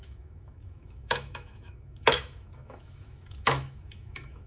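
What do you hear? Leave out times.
A person eating fried fish and rice by hand.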